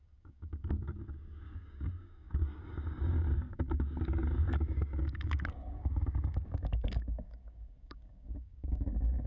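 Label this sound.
water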